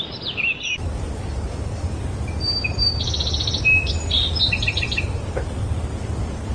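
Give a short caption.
Birds chirping and calling over a steady outdoor background hiss.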